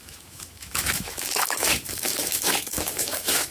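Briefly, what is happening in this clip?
Hands squeezing and kneading a large glossy slime mixed with small beads, making runs of sticky, wet popping and crackling squelches.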